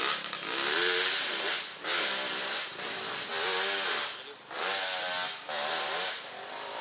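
Dirt bike engines revved again and again, each rev rising and falling in pitch over about a second, as the machines are worked up a steep, rutted trail.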